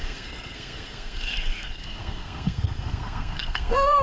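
Wind buffeting the microphone over surf breaking on rocks: a steady low rumble that grows heavier about halfway through, with a few sharp clicks near the end.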